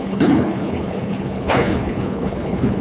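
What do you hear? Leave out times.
Sharp knocks of a panel being pushed and worked into place inside a car's front wheel well as the inner fender well is fitted.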